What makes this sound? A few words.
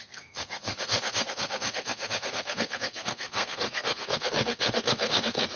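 hand saw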